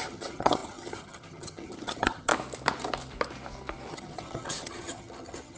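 Glossy plastic toy pouch crinkling in the hands as it is pulled and torn open at the top, with irregular sharp crackles.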